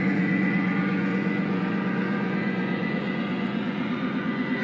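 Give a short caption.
Lionel O-gauge model freight train running: tank cars rolling past on three-rail track with a steady rumble, over the even drone of the Legacy ES44 diesel locomotive's onboard engine sound.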